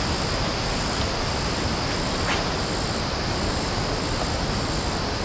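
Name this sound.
insects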